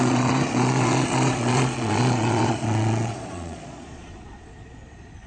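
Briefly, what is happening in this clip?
Off-road 4x4 truck's engine revved hard in repeated surges, rising and falling, as the truck struggles through a deep mud pit, pouring black exhaust smoke.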